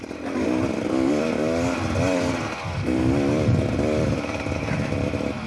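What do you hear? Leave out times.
Beta Xtrainer 300 two-stroke single-cylinder dirt bike engine being ridden, revs rising and falling constantly with the throttle.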